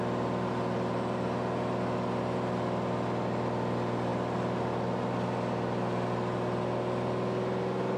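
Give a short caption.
Single piston engine and propeller of a 1948 Ryan Navion droning steadily, heard inside the cabin during the approach to land.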